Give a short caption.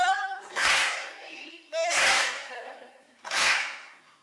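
A woman singing unaccompanied.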